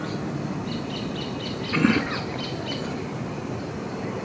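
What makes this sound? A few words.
birds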